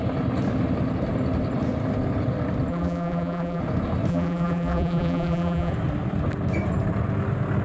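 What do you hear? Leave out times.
Diesel engine of a Sumitomo S160 hydraulic excavator running close by while it digs. It runs steadily, its note rising and falling a few times as the machine works.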